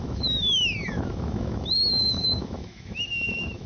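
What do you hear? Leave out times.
Sheepdog handler's whistle commands to a working border collie.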